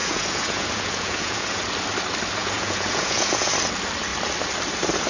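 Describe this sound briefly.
Steady rush of creek water running over rocks, with the RC rock crawler's electric motor whining faintly at times underneath.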